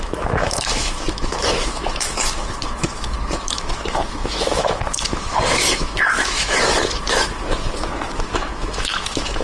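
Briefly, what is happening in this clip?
Close-miked biting and chewing of braised pig skin in chili sauce.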